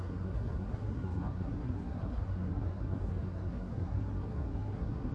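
Steady low road rumble of a moving car, heard from inside its cabin.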